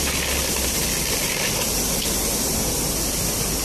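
Steady outdoor hiss of street ambience, with a few faint taps of footsteps on the pavement.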